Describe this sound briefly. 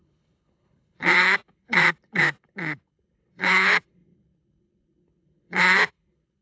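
Duck call blown close by with mallard hen quacks: one loud quack, a quick run of four shortening quacks.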